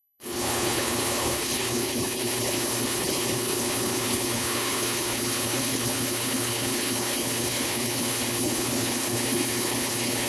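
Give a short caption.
Thermoforming (vacuum-forming) machine running in automatic mode.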